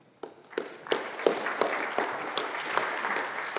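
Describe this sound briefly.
Audience applauding.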